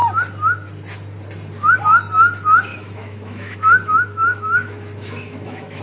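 Whistling in short rising high notes, in quick groups: two, then four, then four, over a steady low hum.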